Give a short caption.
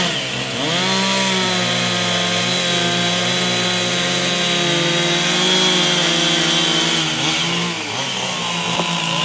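Two-stroke chainsaw cutting through logs of a fallen pecan tree, its engine revving up and down as it bites into the wood.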